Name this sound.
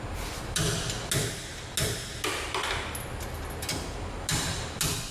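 bearing puller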